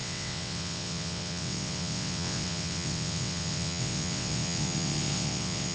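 A motor's low, steady hum that swells louder through the middle and eases near the end, over an even high hiss.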